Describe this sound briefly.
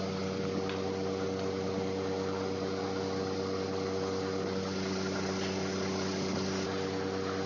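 Steady machine hum, made up of several held tones that do not change, with a few faint ticks over it.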